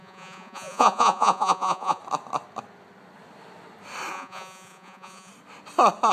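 A man laughing in two bouts of quick, rhythmic ha-ha pulses, one about half a second in and another near the end, with a gasping breath drawn in between.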